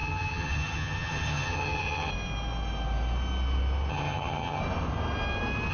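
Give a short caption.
Electric motor and propeller of a radio-controlled model airplane whining overhead.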